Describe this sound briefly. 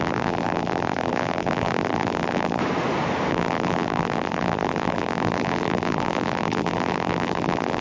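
Steady rushing of a fast mountain river pouring over a rocky riffle.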